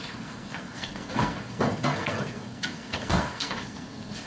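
Scattered knocks and clatters of things being handled in a kitchen, with the sharpest knock about three seconds in.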